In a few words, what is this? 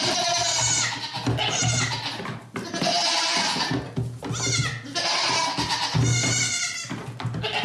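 goat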